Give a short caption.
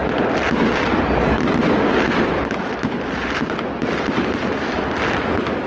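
Aerial fireworks bursting overhead.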